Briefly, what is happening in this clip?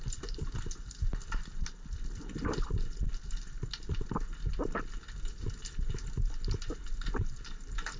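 Underwater ambience heard through a camera housing on a rocky reef.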